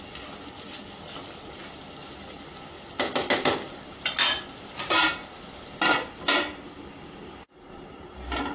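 Mutton and masala sizzling steadily in a cooking pot. A metal spoon stirs and clinks against the pot in a run of strokes between about three and a half and six and a half seconds in, and twice more near the end.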